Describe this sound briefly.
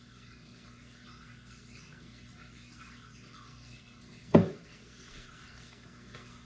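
Small handling noises of a capped glass test tube and a plastic dropper bottle.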